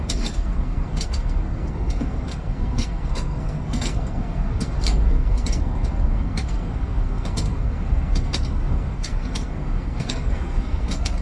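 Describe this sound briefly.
Steady low vehicle rumble, with many faint clicks scattered irregularly through it.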